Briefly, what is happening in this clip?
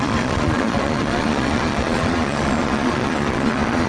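N700-series Shinkansen train rolling slowly along the platform and coming to a stop: a steady running noise with a low hum and faint high-pitched whines over it.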